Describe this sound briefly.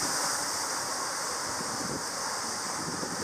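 Steady rush of water down a tube water slide as an inflatable ride tube slides through it.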